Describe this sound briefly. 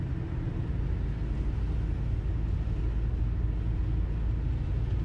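Steady low rumble of a car cruising at motorway speed, heard from inside the cabin: tyre, road and engine noise.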